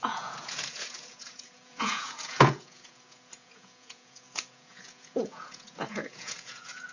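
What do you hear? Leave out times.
Strips of adhesive tape being ripped off skin and paper crinkling, in repeated short bursts, with a few brief pained vocal exclamations between the pulls.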